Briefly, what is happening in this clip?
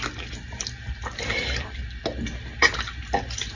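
Irregular light drips and splashes of water at a bathroom sink, with small wet clicks.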